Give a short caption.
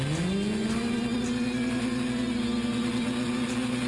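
Quadcopter motors and propellers whining steadily.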